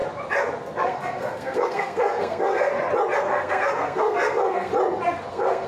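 Shelter dogs barking and yipping in their kennels, many calls overlapping with no pause.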